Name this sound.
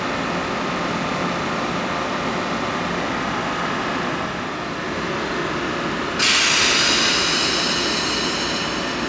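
commuter train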